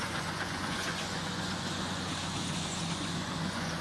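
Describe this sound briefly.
Komatsu D85E-SS crawler bulldozer's diesel engine running steadily under load while the dozer travels and pushes loose rock and soil with its blade, with track and material noise over the engine drone.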